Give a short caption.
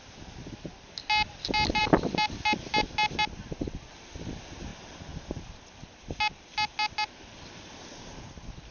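Fisher F22 metal detector beeping in short repeated tones over a buried target.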